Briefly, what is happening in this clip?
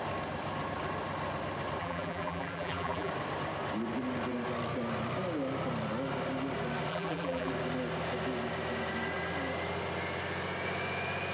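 Turbocharged diesel engine of a truck-class pulling truck running hard.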